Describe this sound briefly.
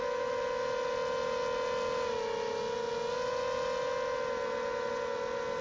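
Lumenier QAV250 racing quadcopter's brushless motors and propellers whining steadily, heard from a camera on the quad itself.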